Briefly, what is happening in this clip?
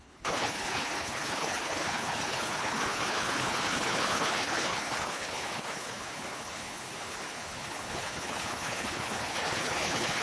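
Typhoon wind and torrential rain.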